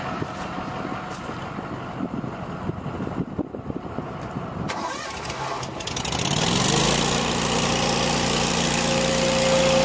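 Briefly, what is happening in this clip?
An engine idling.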